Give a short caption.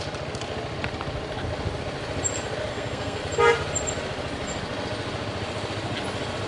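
Road traffic: a steady engine rumble.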